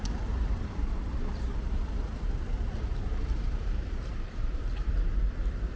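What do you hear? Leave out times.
City street traffic: a steady rumble of passing vehicles.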